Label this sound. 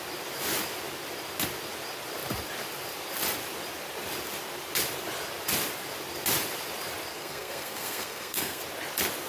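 chopping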